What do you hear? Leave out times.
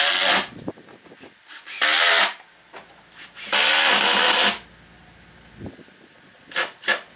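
Cordless drill driving screws into a wooden rail.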